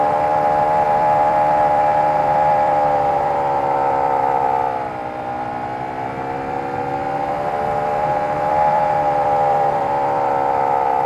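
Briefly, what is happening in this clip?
O.S. FT-120 Gemini II four-stroke twin-cylinder glow engine running in flight on a large RC model airplane, heard from a camera on board.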